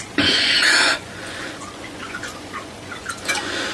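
Whisky poured from a glass bottle into a glass tumbler for about a second, followed by a few faint small clinks and knocks.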